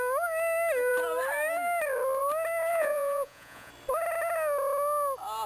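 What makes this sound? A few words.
howl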